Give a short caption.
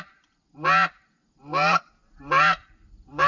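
Goose call blown by a hunter.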